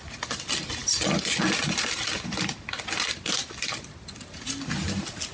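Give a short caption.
Candy bar wrapper crinkling and tearing as it is opened and peeled back from a dark chocolate bar.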